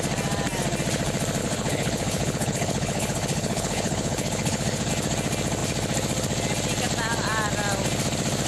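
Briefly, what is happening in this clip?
Motorboat engine of a narrow wooden boat running steadily under way, a loud, even drone at constant speed.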